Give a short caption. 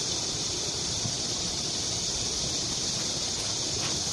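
Steady high-pitched hiss, with a few faint clicks and taps as small parts of a Honda GX35 four-stroke engine are handled during assembly.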